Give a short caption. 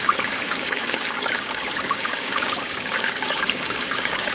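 Spring water gushing out of bedrock and trickling over rocks, a steady, continuous flow.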